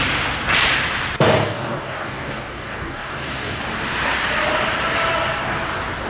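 Ice hockey play at the net: skate blades scraping across the ice, with a single sharp crack about a second in, then steady rink noise.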